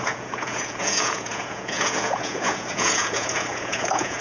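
Newborn Newfoundland puppies nursing, making small squeaks and grunts with soft shuffling against the bedding, and one sharp knock near the end.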